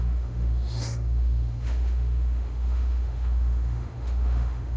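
A loud, steady low rumble that swells and dips irregularly, with a few faint clicks.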